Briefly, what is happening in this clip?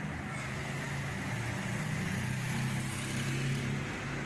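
Road traffic on a city avenue, engines and tyres passing.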